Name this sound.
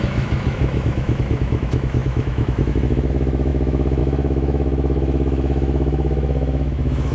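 motorcycle engine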